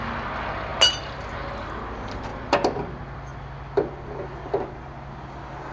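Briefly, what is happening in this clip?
Handling noise.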